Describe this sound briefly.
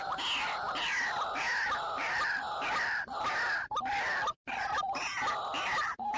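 White-breasted waterhen (ruak-ruak) calling.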